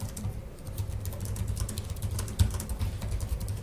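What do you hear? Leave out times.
Typing on the keyboard of a 2023 Lenovo ThinkPad X13 laptop, whose keys have 1.5 mm of travel: a continuous, irregular run of quick key clicks with a steady low hum beneath.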